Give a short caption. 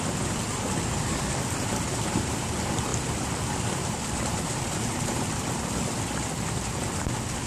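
Steady rain falling, an even hiss.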